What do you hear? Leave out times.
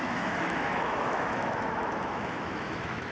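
Road traffic: cars passing on a nearby road, a steady tyre-and-engine rush that swells and fades several times.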